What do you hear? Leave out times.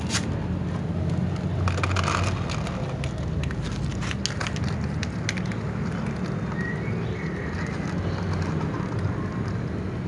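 Several cats crunching dry kibble from a plastic bowl.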